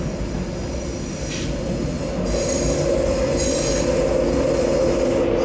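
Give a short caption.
A train moving through a station.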